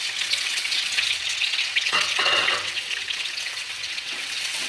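Freshly added sliced onions sizzling and crackling in hot mustard oil in a nonstick kadai, the first stage of deep-frying them into crisp brown fried onions (beresta). A spatula stirs them through the oil, with some scraping about two seconds in.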